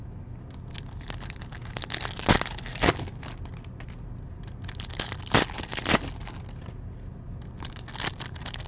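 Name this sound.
card pack wrapper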